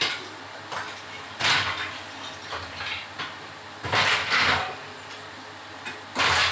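Broken brick rubble being scraped up and thrown onto a pile: a clattering crash roughly every two seconds, the loudest a little past halfway.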